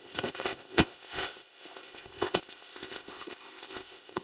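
Chain crampons (microspikes) being stretched over a hiking boot in snow: the metal chains and spikes clink and knock, with rubbing and crunching between. Two sharp knocks stand out, about a second in and about two and a half seconds in.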